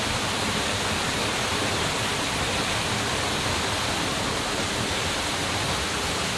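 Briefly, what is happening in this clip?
Steady, even rush of stream water spilling down a small rocky cascade into a pool.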